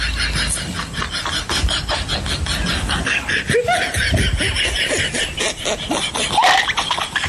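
People snickering and laughing in short bursts while they eat, with a brief loud laugh near the end. A fast, even high rasping pulse runs behind it through the first half.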